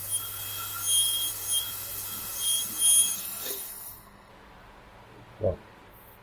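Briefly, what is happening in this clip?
High-speed air-turbine dental handpiece cutting the palatal margin of a typodont upper incisor for a full-crown preparation.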